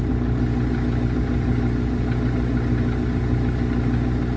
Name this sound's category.
Sound effects > Other mechanisms, engines, machines